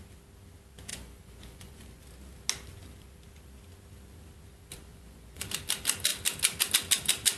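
3D-printed plastic Clockwork Heart's Ulysse-style escapement ticking, a fast even run of about nine sharp ticks a second that starts a little over two-thirds of the way through. Before it come a few single plastic clicks from handling the mechanism.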